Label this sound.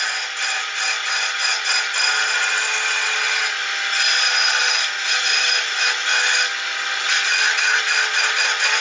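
band saw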